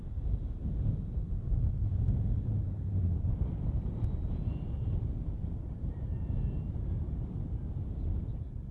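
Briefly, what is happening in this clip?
Strong wind buffeting the microphone in a heavy, gusting rumble.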